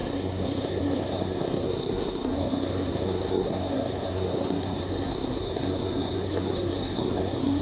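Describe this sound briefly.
Jackhammer breaking up a concrete floor, hammering continuously.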